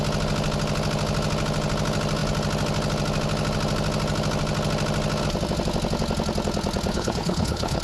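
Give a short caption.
Kirloskar HA-294 two-cylinder diesel generator-set engine running just after a tappet adjustment.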